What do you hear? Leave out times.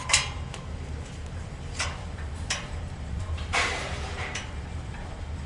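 Dishes and utensils clinking and knocking at irregular intervals over a steady low hum.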